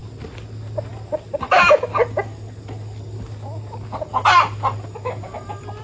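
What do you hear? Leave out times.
Chickens calling.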